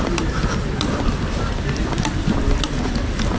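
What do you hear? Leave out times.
A car passes along the cobbled street.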